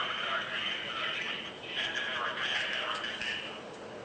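Distant, echoing speech over a stadium public-address system, thin and narrow in tone, with a short pause midway.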